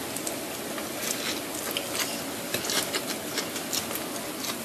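A person biting and chewing a mouthful of toasted grilled cheese sandwich, faint, with small scattered clicks and crunches.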